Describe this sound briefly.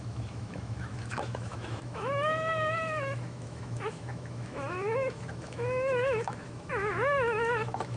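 Newborn Boxer puppy crying.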